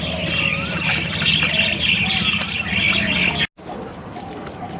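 Water running from a garden hose and splashing into a tub as lettuce leaves are rinsed under it, a steady hiss. It cuts off abruptly about three and a half seconds in, leaving a quieter background.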